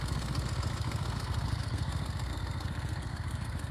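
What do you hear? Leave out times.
1940 BMW R12's side-valve flat-twin engine idling.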